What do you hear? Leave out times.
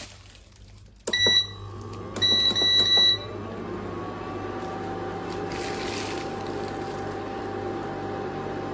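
Tabletop electric cooktop beeping as its buttons are pressed to switch it on: a short beep.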